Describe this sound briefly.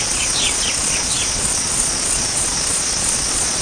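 Insect chorus, typical of crickets: a steady high-pitched trilling that pulses evenly.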